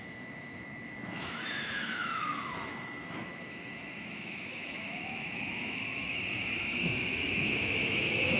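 Odakyu 3000 series electric train, renewed with new VVVF inverter control, pulling away from the platform. After a brief falling tone about a second in, the inverter-driven motors give a whine that rises steadily in pitch and grows louder as the train gathers speed.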